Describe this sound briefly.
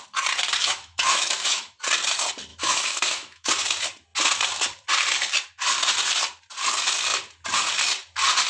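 Fried, puffed gond (edible gum) being crushed under the back of a steel bowl on a steel plate.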